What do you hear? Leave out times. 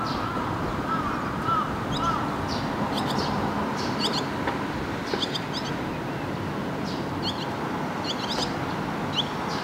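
Fledgling barn swallows calling while waiting to be fed.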